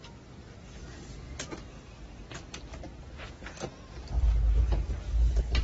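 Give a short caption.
Scattered light clicks and taps from objects being handled.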